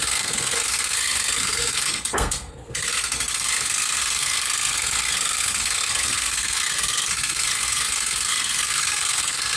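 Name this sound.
winch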